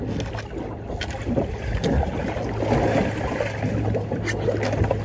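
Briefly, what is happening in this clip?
Choppy sea slapping and sloshing against the hull of a small fibreglass boat, with wind on the microphone and a steady low motor hum underneath.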